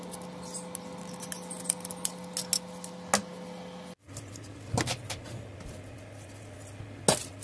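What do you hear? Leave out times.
Utility-knife blade scraping and shaving the edge of a stack of glued wooden ice-cream sticks: faint, irregular small clicks and scrapes over a steady low hum.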